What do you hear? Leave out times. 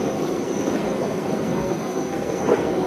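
Steady mechanical drone of pig-barn ventilation fans with a thin high whine through it, and a few brief sharper sounds.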